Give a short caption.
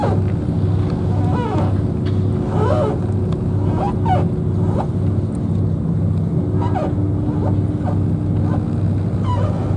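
An engine running steadily, a low, even hum.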